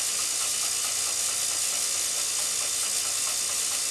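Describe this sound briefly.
W & J Barnes camelback drill press running under its electric motor and belt drive while the bit is fed down into a workpiece: a steady hiss with a low hum underneath.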